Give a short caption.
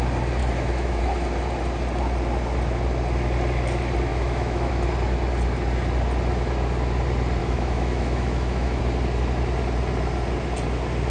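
Steady low engine hum with an even wash of outdoor background noise.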